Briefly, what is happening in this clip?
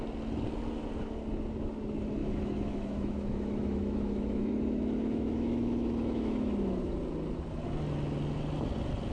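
A V12 car engine with a very loud exhaust runs close by in traffic. It holds a steady note.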